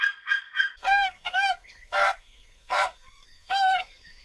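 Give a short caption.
A run of bird calls: scattered short squawks.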